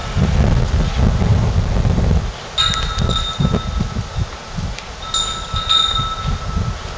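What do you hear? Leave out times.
A chime rings in short notes on and off, each strike sounding a steady high tone with a higher overtone.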